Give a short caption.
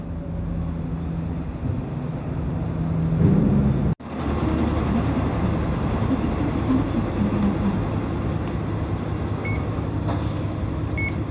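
Vehicle running noise.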